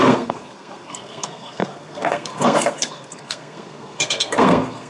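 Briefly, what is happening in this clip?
Steel wire skimmer and ladle knocking and scraping against a large aluminium kadai while fried omapodi (sev) is lifted out of the hot oil: several sharp clanks.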